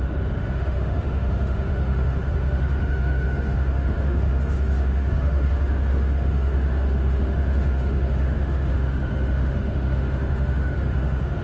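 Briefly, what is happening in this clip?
Volvo B7TL double-decker bus heard from inside while under way: its six-cylinder diesel engine drones steadily over road rumble, with a thin whine that climbs slowly in pitch.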